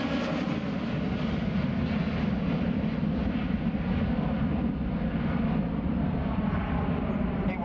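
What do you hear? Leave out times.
Ryanair Boeing 737-800's twin CFM56 turbofans at takeoff power.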